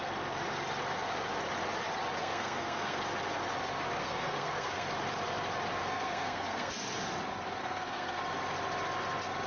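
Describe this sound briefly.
Tractor-drawn small square baler running steadily while baling straw: a continuous machine drone with a constant engine hum.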